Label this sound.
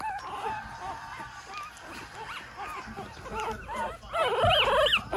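puppy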